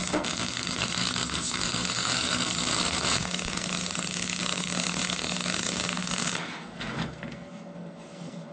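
MIG welder arc crackling as it welds a joint on a steel exhaust pipe, breaking off briefly twice and then stopping suddenly about two-thirds of the way through, followed by quieter sounds of the pipe being handled.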